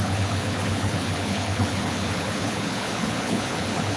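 Steady rushing noise with a low, constant hum underneath, like a running motor or fan.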